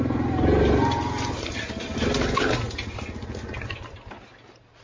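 Four-wheeler (ATV) engine running at low speed with brush scraping and clicking against the machine, dying away about four seconds in.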